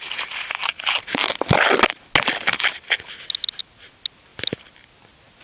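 Handling noise from an iPod nano recorder being set in place. A crinkly white plastic-like sheet rustles and crackles right against its microphone, heaviest in the first three seconds, then a few separate clicks and taps.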